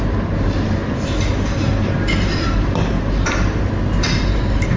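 Steady low background rumble with a few light clinks and scrapes of cutlery on plates, and one sharp click about three seconds in.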